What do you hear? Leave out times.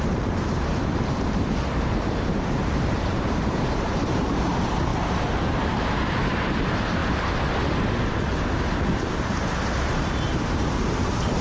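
Steady wind rushing over the microphone, mixed with the road and tyre noise of a vehicle travelling at speed.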